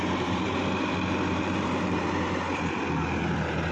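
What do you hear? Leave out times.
Sonalika DI-50 RX tractor's diesel engine running steadily as the tractor drives through a flooded, muddy field.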